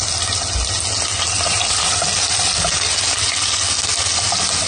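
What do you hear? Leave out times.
Chopped garlic and ginger sizzling in hot oil with cumin seeds, stirred with a spatula.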